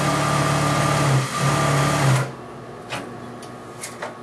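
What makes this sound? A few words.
sewing machine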